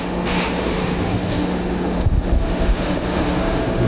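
A steady drone of several held low tones over a hiss, with a dull thump a little past halfway.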